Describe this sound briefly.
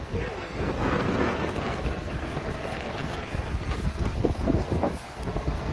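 Wind gusting on the microphone over a steady wash of breaking surf.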